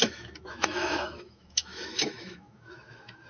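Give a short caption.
Rubbing and scraping in irregular short bursts, with a few sharp clicks, as a ribbed rubber stretch belt is worked onto the AC compressor pulley by hand.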